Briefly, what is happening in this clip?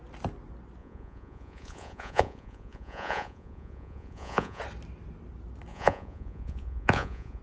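Tomatoes being sliced and chopped with a wide cleaver-style knife on a plastic cutting board.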